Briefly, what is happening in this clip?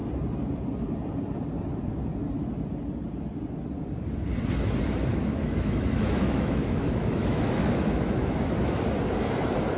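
A New York City Subway train running on the tracks: a loud, steady rumble and clatter of wheels on rail.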